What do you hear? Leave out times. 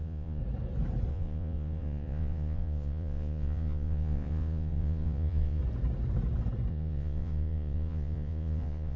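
Mitsubishi four-wheel drive under way, a steady low engine and road rumble heard from inside the cabin.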